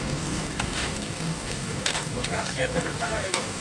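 Egg-soaked bread slices frying in butter on a flat griddle (tawa), a steady sizzle.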